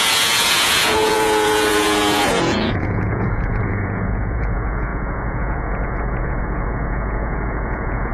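Sport motorcycle engine held at high revs, its pitch falling as the throttle closes near three seconds in. Then a deep, dull engine rumble while the exhaust shoots flames.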